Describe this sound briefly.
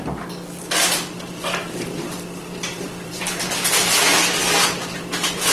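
Small metal clicks and scrapes of a steel pick working against a Craftsman 1/2" ratcheting breaker bar adapter, pushing down its spring-loaded detent ball while the selector ring is slid over it. The light taps come scattered.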